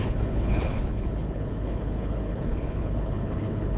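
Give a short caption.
Cabin sound inside a Mercedes-Benz Citaro O530 G articulated bus under way, its engine and running gear going steadily.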